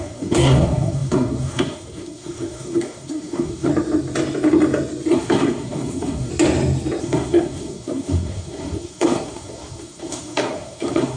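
Scattered clicks and knocks of a hand tool and sheet-metal panel as screws are driven into the back of a washing machine, a few sharper knocks standing out.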